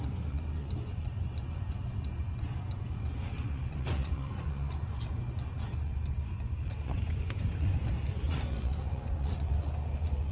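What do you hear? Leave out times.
Freight train of covered hopper cars rolling past a level crossing.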